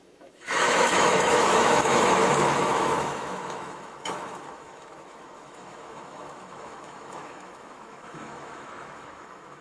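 Whisked egg mixture hitting a hot tawa griddle about half a second in and sizzling loudly, then settling into a quieter, steady sizzle as it spreads and cooks. A single sharp tap about three and a half seconds in.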